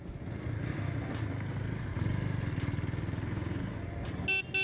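KTM Duke's single-cylinder motorcycle engine running with a steady low pulse, and a vehicle horn giving a few short toots near the end.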